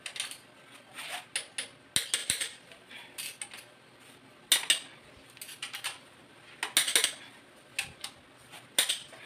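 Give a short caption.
Socket and wrenches clinking and clicking against the head bolts of a Mitsubishi 4D34 diesel's cylinder head as they are fitted and tightened.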